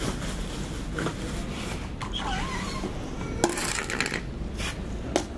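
Plastic plates set down on a tiled floor as cat food is put out: scattered clicks and light clatter, with a dense rattling burst about three and a half seconds in and a few quick ticks near the end.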